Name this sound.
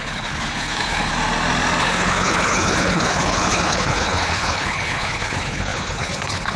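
vehicle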